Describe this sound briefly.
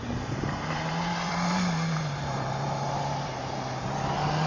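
A BMW's engine held at high revs as the car drifts on snow.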